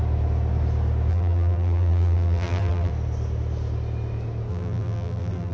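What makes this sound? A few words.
tractor engine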